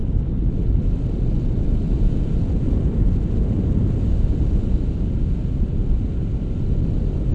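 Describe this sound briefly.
Steady low rumble of wind noise on an action camera's microphone, from the airflow of a paraglider in flight.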